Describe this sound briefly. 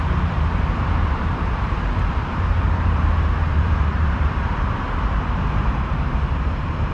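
Steady road traffic circulating the roundabout, a constant low rumble of passing cars.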